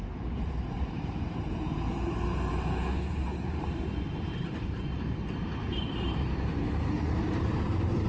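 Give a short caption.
MSRTC diesel buses running and passing close by, their engine notes rising as they pull away.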